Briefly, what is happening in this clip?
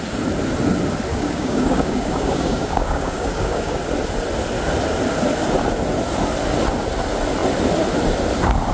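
Rough storm surf breaking on the shore and crashing over rock ledges, a continuous rushing with a deep rumble, with wind buffeting the microphone.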